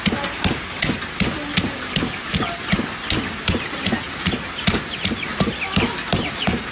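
Knife chopping on a board in a steady rhythm, nearly three sharp strokes a second.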